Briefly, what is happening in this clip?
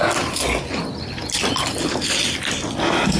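A person quietly chewing and eating food: irregular wet mouth sounds and small clicks.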